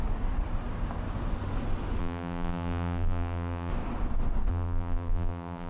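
Steady noise of road traffic going by, mixed with wind rumbling on the microphone.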